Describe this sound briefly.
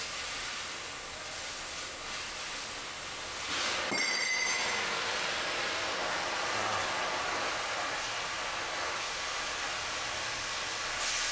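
Oxyacetylene cutting torch hissing steadily as its flame and oxygen jet cut through a steel flat bar.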